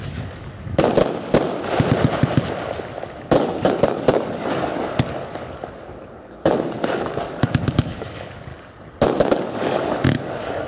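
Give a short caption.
Aerial fireworks bursting in quick volleys: clusters of sharp bangs and pops in quick succession.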